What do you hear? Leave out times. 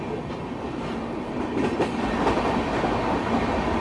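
Passenger train running at speed, heard through the open door of a moving coach: a steady rush of wheels on rails that swells louder in a tunnel.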